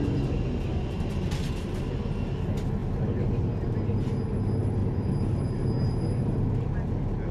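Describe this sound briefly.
Interior of a 2012 NABI 416.15 transit bus: the engine's steady low drone heard from the rear seats.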